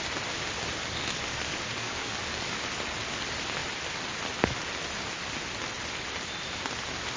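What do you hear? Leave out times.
Steady rain falling and splashing, an even hiss of many drops, with a few louder single drops striking close by.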